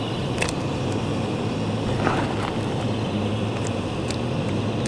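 Portable gas burner running steadily under a pot of fish soup, a constant rushing hiss with a low hum. A few faint light clicks sound over it.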